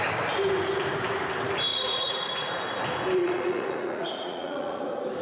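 Sounds of a football game on a hard court: the ball bouncing, short high squeaks and players' voices.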